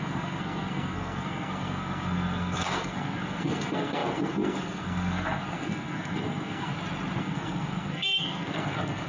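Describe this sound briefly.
Diesel engine of a JCB backhoe loader running steadily under load while the backhoe digs.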